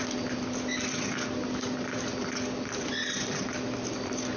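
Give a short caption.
Feral cat chewing a piece of fish off the carpet: a faint, irregular string of small wet clicks and smacks.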